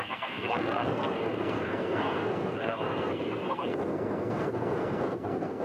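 Boeing 787 Dreamliner's jet engines running steadily as the airliner rolls along the runway, with wind on the microphone.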